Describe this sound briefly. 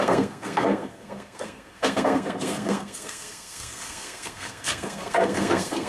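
Irregular knocks, creaks and plastic clatter of a Kia Carens' rear bumper cover being pulled, prodded and twisted to free it from its clips and fixings, in a small echoing garage.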